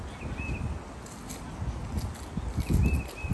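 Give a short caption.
Outdoor ambience.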